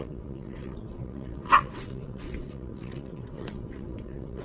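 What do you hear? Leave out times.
Fillet knife cutting a rock bass's meat away from the rib bones: scattered small crunching clicks as the blade passes over bone.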